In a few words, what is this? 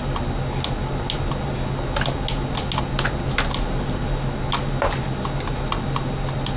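keyboard and mouse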